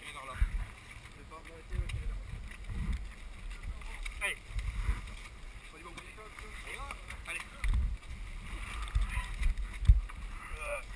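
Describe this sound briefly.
Indistinct talking from several people nearby, over repeated low thumps and rumble of wind and movement on a helmet-mounted camera's microphone.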